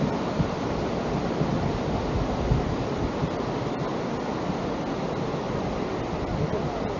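Atlantic surf washing onto a sandy beach, a steady rushing noise, with an uneven low rumble of wind on the microphone.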